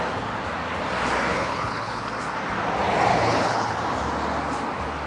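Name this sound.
road traffic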